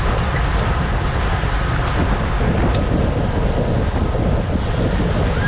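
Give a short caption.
Wind buffeting a bike-mounted camera's microphone as a road-race pack rides at about 35 km/h: a steady rushing noise.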